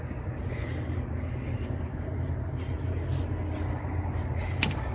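Steady low rumble of wind and handling noise on a body-worn camera's microphone, with a few sharp clicks near the end.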